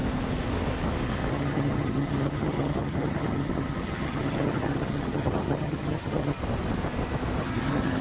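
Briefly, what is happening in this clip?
Honda sport motorcycle cruising at highway speed: loud wind rush over the microphone with the engine's steady tone underneath.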